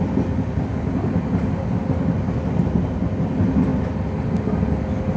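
Indian Railways passenger train (Ujjani Express) running at speed, heard from an open coach doorway: a steady low rumble of the coach on the track, with a faint steady tone and a few light ticks.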